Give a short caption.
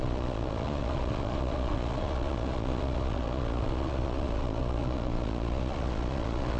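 Wind rushing hard over the microphone of a 2023 Honda CB500F rider at steady cruising speed, with the bike's parallel-twin engine running steadily underneath.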